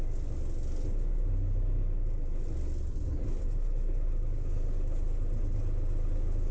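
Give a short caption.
1983 Mack cabover semi's diesel engine idling steadily, heard from inside the cab.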